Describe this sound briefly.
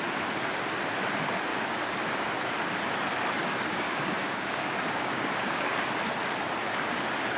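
Swollen, fast-flowing stream rushing steadily, a continuous even rush of water.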